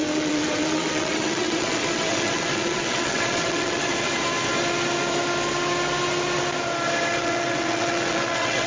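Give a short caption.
Claas Jaguar self-propelled forage harvester running under load as it chops standing maize, together with the tractor pulling the silage trailer alongside. A loud, steady machine whine over a noisy rumble drifts slightly higher in pitch.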